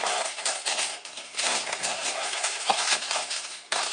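Paper and packaging rustling and crinkling close up, with many rapid crackles, as the contents of a cardboard beauty box are handled.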